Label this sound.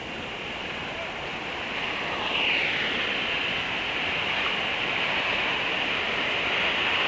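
ocean surf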